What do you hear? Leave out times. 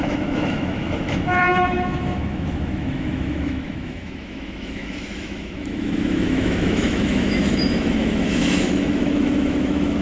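SM42 diesel-electric shunting locomotive's engine running, swelling and fading as it moves.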